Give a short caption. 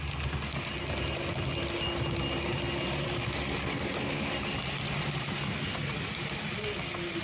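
Model passenger train rolling past on its track.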